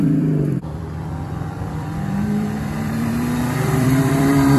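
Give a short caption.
A Lexus sedan's engine accelerating away.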